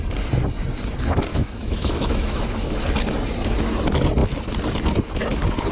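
Mountain bike being ridden on a dirt trail: continuous tyre and ground rumble with frequent small clicks and rattles from the bike, and wind buffeting the microphone.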